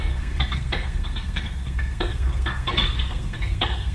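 Tap shoes striking a stage floor in a quick, uneven run of sharp taps from two dancers, faint and thin as heard through a television's speaker.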